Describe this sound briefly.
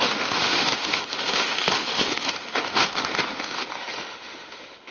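Parcel wrapping crinkling and rustling as a package is torn open and rummaged through, with scattered crackles.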